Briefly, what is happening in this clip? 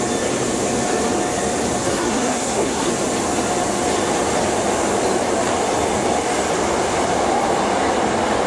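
Keisei electric train in an underground station, a steady rumble and hum echoing off the platform walls.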